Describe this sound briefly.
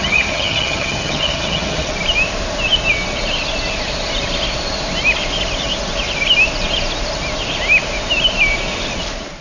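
Birds calling at dawn: many short chirping notes over a steady hiss.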